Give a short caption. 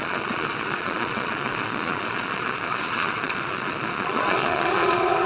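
Diesel railcar running along the track: a steady rushing noise.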